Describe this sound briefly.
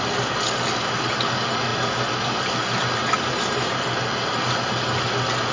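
Kitchen tap running steadily into a metal mesh strainer of dried hibiscus flowers as they are stirred and rinsed, with a couple of faint clicks of the spoon against the strainer.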